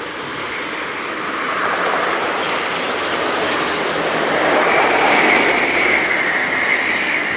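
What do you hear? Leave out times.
A vehicle passing close by.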